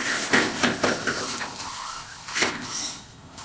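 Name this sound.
robot motors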